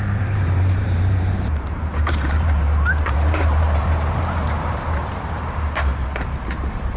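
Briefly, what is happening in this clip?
Skateboard wheels rolling on concrete, with repeated sharp clacks of the board popping and landing during tricks.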